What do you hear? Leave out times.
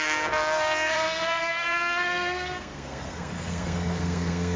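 Sport motorcycle accelerating hard.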